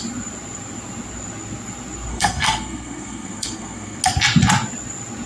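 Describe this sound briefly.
Computer mouse and keyboard clicks, a dozen or so short, irregularly spaced ones.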